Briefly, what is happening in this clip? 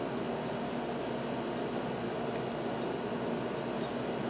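Steady whir of a mechanical fan running, with a few faint light ticks.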